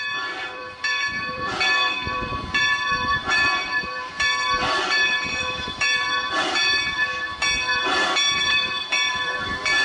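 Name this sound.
locomotive bell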